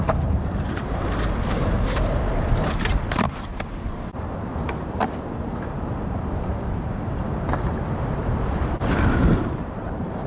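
Skateboard wheels rolling on rough asphalt with a steady rumble, broken by sharp clacks of the board hitting the ground during flatground tricks, the loudest about three and a half seconds in. A brief louder swell of noise comes near the end.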